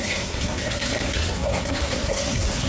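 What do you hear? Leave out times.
Heavy rain falling, a steady hiss dotted with many sharp drop strikes, over a low, uneven rumble.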